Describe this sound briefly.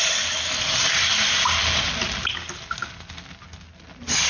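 Thin crepe batter sizzling in a hot nonstick frying pan over a gas flame.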